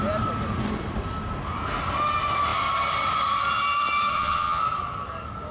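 Loaded freight cars rolling past at track level, a steady rumble of wheels on rail, with a steady high-pitched squeal from the cars' wheels that swells in the middle and fades near the end.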